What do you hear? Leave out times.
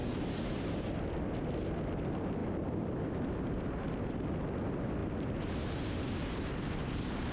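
Rushing airflow of a wingsuit freefall buffeting a GoPro action camera's microphone.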